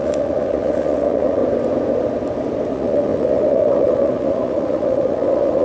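Distant GE AC4400CW diesel-electric locomotives working under load at the head of a loaded grain train: a steady engine drone that swells a little about three and a half seconds in.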